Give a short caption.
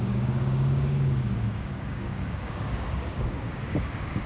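Freeway traffic noise from a moving car.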